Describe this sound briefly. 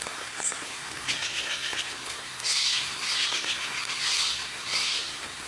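Footsteps crunching through dry leaves or brush.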